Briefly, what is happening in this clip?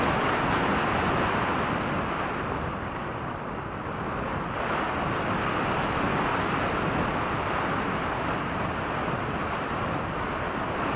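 Airflow rushing over the microphone of a camera mounted under the wing of a radio-controlled model plane in flight.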